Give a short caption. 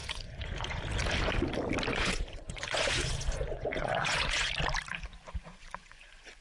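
Water splashing and churning around a body-worn action camera as its wearer jumps into a pool and goes under.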